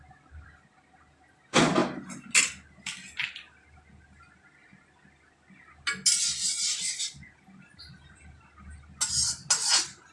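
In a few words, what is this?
spoon on pan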